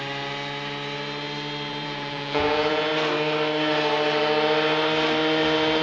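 Brushcutter engine running steadily at a high, even pitch while its propeller-shaped mulching blade cuts grass. The sound steps louder about two and a half seconds in.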